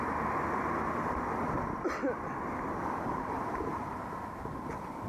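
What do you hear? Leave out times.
Steady rumbling wind and handling noise on an action camera's microphone as the camera moves.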